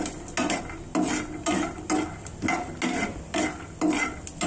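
Metal spoon stirring and scraping peanuts frying in oil in a non-stick frying pan, with about two scrapes a second over a light sizzle.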